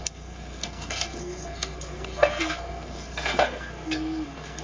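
Steel ladle stirring and scraping leafy greens in a blackened iron wok, with irregular sharp clinks of metal on the pan.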